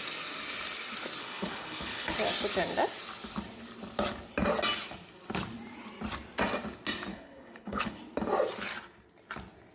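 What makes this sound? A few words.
cooking pot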